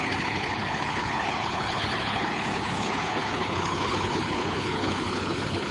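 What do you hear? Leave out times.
Tractor diesel engine running steadily under load while ploughing a flooded paddy field, a fast even chugging that holds at one speed throughout.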